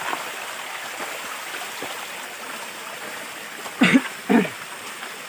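Mountain stream water rushing down a rocky cascade, a steady hiss. About four seconds in come two short voice sounds from a person.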